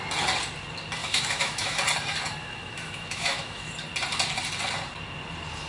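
Metal spoon stirring warm water in a white bowl, scraping and clinking against the bowl's sides as sugar and salt are dissolved. The clinks come irregularly and ease off near the end.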